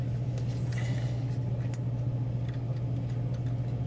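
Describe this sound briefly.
A steady low hum runs throughout, with a few small clicks and light metallic rattles of wires being handled and pushed onto a vending machine door switch.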